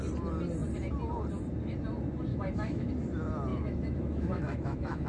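Steady roar of an airliner's turbofan engines heard inside the cabin in flight, with a cabin public-address announcement in French over it.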